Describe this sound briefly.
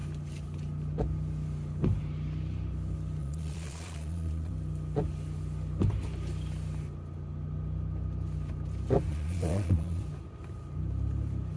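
Jeep Gladiator's engine running at low trail speed, heard from inside the cabin as a steady low hum.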